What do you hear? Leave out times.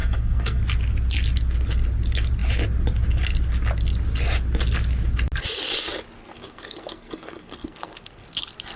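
Close-miked eating: wet chewing, mouth clicks and slurping of black-bean-sauce instant noodles over a steady low hum.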